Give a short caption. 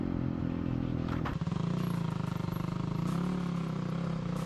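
Dirt bike engine, heard close up from the bike itself, revving up and down as the throttle is opened and closed while riding. Its pitch rises and falls again and again through the stretch.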